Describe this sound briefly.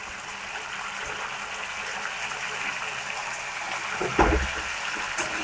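Spiced masala with whisked sour yogurt sizzling steadily in a metal kadai while it is stir-fried.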